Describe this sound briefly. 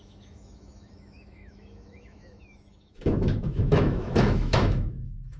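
Birds chirping over quiet outdoor background sound.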